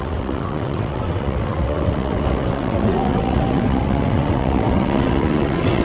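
Marunouchi Line subway train running along the platform, growing louder, with an electric motor whine rising in pitch as it accelerates.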